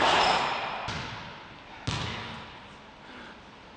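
A basketball hits the backboard with a loud bang that echoes through the gym hall. About two seconds in, it bounces once on the hardwood floor.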